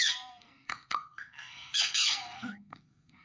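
Indian ringneck parrot giving short, high-pitched squeaky calls: a burst at the start and another about one and a half seconds in, with two sharp clicks between them.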